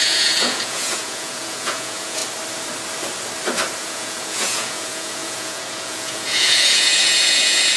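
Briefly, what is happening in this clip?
Hardinge T42 CNC lathe running with a steady high-pitched whine.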